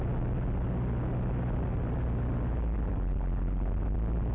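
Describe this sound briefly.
Single-engine piston propeller plane's engine and propeller running steadily in flight, heard loud inside the cockpit: a constant low drone over rushing noise, its tone shifting slightly now and then.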